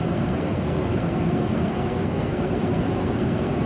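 Steady rushing air noise of a laboratory fume hood's ventilation, with no distinct events.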